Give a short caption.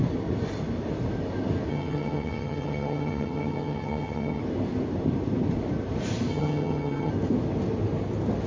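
Train running along the track with a steady rumble and rail clicks.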